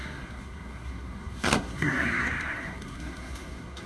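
A single short crack about one and a half seconds in, a spinal joint popping under a hand-over-hand chiropractic thrust on the lower back, followed by about a second of soft, breathy hiss.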